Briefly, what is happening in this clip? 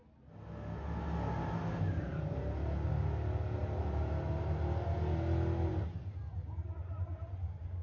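Drag-racing cars' engines at full throttle.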